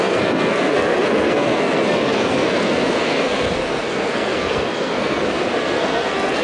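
Ocean surf washing up the beach: a steady rush of waves.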